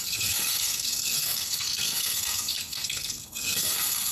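Hot cooking oil sizzling and spattering with a dense crackle. Water from condensation on the pot lid is dripping into the hot oil and making it pop. The sizzle briefly dies down about three and a half seconds in, then comes back.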